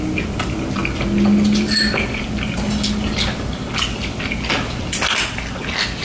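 Metal forks tapping and scraping against food trays, with scattered chewing and mouth sounds of eating. A few sharp clicks about five seconds in are the loudest.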